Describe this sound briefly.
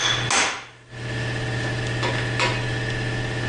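Hammer blows on metal parts of a Subaru 4AT automatic transmission being torn down.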